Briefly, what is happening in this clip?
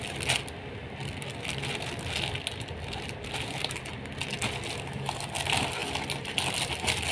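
Plastic packaging crinkling and rustling in irregular waves as hands open a plastic courier mailer and handle shirts sealed in clear plastic bags.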